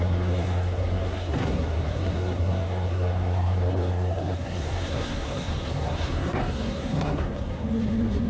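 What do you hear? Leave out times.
Caterpillar 336 Next Gen excavator's diesel engine running steadily under load, with a whine that rises and falls as the hydraulics lift and swing the boom. A few sharp knocks break through.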